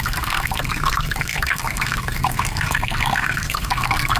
Source-Seine, France - Seine stream
The Seine river is 777,6 km long. This is here the sound of the river when it's still a very small stream, flowing into the mint plants. The river is near to be impossible to see, as there's a lot of vegetation.
July 2017